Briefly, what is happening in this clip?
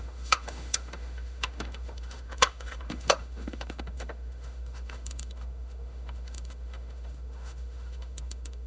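Ratchet wrench tightening the lower 13 mm intake plenum bolts on a V6.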